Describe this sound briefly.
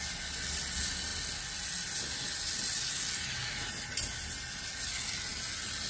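Oxygen-MAPP gas brazing torch (Ambro Controls OXYSET, number 3 tip) burning with a steady hiss and a low rumble while heating a copper joint for brazing.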